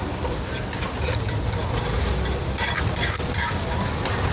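A utensil stirring and tossing a Thai spicy salad (yum) in a bowl, with scattered short clinks and scrapes against the bowl over a steady low background hum.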